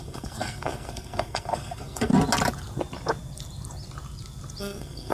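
Mouth and handling noises of a person eating and drinking: scattered clicks and smacks, a louder thump about two seconds in, then quieter sips from a plastic water bottle.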